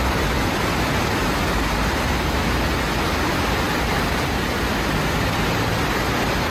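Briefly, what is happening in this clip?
Floodwater rushing through a swollen stream channel in heavy rain: a loud, steady rush of water.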